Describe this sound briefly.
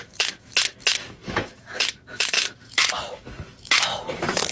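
Joints being cracked.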